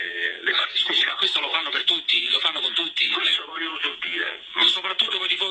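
Speech only: men talking back and forth in a radio phone conversation, with the thin, narrow sound of a telephone line.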